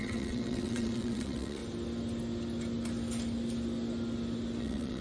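Hydraulic metal baler's power unit running, a steady machine hum with a held low tone.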